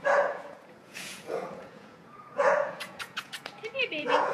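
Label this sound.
dog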